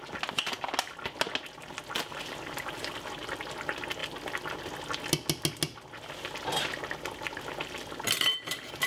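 Brown stew chicken gravy bubbling and popping at a boil in a frying pan, a steady crackle of small pops, with a few sharper clicks about five and a half and eight and a half seconds in.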